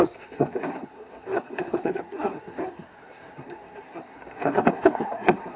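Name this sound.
tail light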